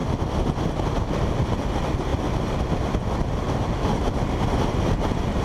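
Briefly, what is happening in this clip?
Loud wind noise on a motorcycle-mounted camera at road speed, with the motorcycle's engine running underneath.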